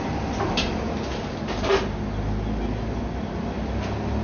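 Shop room tone with a steady low hum and a few faint clicks, broken about two seconds in by one sharp clack, like a cupboard or door knocking shut.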